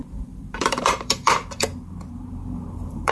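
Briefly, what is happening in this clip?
Sharp plastic clicks and knocks as AA batteries are fitted into a toy washing machine's battery compartment.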